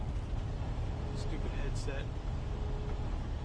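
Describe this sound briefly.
Semi truck cab at highway speed: a steady low drone of engine and road noise.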